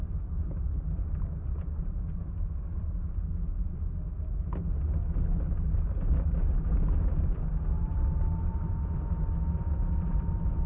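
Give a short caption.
A car on the move, heard through a dash-cam's microphone: a steady low rumble of engine and road noise, with a few sharp knocks and rattles and a faint wavering whine late on.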